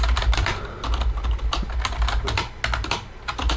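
Computer keyboard being typed on: a run of irregular, quick keystroke clicks as a command is entered, over a low hum.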